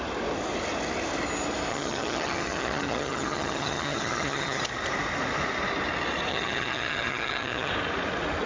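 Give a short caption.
Steady truck-engine sound from a scale RC tipper truck's sound module as the model drives, over the dense background noise of a busy exhibition hall.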